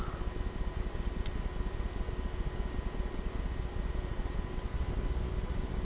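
Room tone: a steady low hum and hiss with faint thin steady tones, and two faint ticks a little over a second in.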